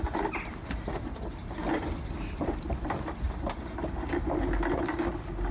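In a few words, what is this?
toy lawn mower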